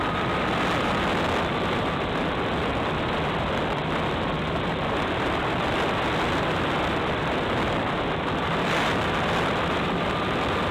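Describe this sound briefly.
Motor of a radio-controlled model heard from a camera mounted on it.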